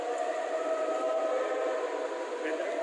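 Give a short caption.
A choir singing a sustained hymn in many voices.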